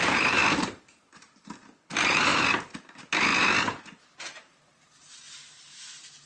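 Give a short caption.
Panasonic electric food processor run in short pulses, its motor and blade chopping raw chicken chunks into mince along with potato starch.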